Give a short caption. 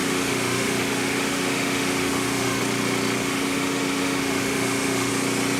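Small gasoline engine of a Frontier OS23 portable band sawmill running steadily while the band blade cuts along a white oak log.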